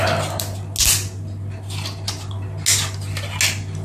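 3D-printed plastic parts being handled and fitted together. One sharp click comes about a second in, and two lighter clicks follow near the end.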